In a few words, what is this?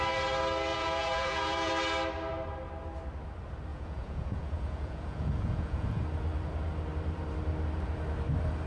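train horn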